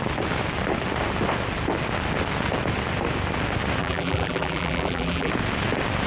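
Steady hiss scattered with irregular clicks and pops, the surface noise of a worn old film soundtrack.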